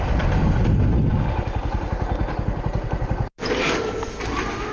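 Motorcycle engine running close by, with a brief rev about a second in and then a steady, evenly pulsing low note. The sound breaks off abruptly about three and a half seconds in and resumes at once.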